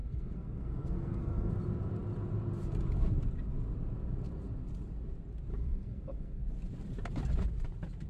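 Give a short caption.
Off-road SUV engine running under load, its pitch rising and falling several times as it revs up and eases off.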